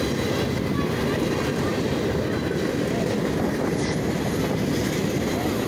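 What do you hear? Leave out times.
Freight train's boxcars rolling past at steady speed: a continuous, even rumble and clatter of steel wheels on rail.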